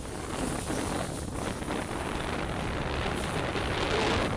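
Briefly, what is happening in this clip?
Wind rushing over the microphone of a moving skier, with skis hissing and scraping over soft spring snow.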